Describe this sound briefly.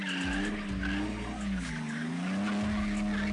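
BMW 330d three-litre straight-six turbodiesel in a VW Amarok bakkie, revved hard, with the revs rising and falling again and again as the truck drifts. The tyres squeal and scrub on the concrete throughout.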